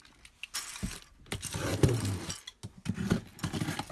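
A taped cardboard shipping box being handled and cut open with a cutter: irregular scraping and rustling of cardboard and tape with several sharp clicks, starting about a second in.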